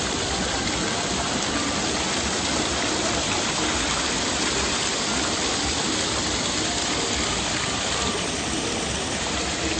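Water of a glass-panel fountain pouring and splashing steadily: sheets of water running down tall glass walls and small jets falling back into a stone basin.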